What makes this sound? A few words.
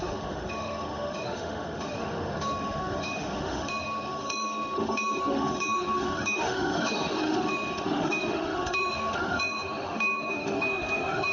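diesel locomotive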